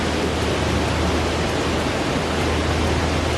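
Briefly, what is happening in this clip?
Waterfall rushing.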